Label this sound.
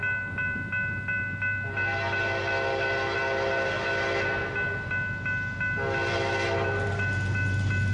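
train horn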